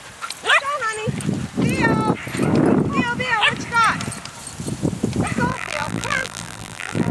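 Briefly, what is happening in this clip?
A group of puppies yipping, yelping and barking over one another in rough play-biting.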